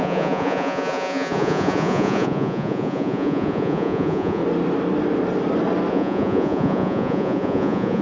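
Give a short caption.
Toyota Supra GT300 race car's 3.4-litre V8 running steadily at low revs.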